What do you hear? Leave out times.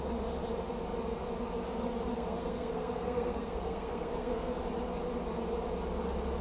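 Honey bees buzzing in a steady, dense hum at a hive entrance, many bees fanning and flying in and out as a newly hived swarm settles into its box.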